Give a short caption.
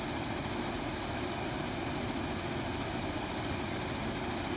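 Matisa C75 ballast cleaning machine working on the track: a loud, steady mechanical din of engines and machinery.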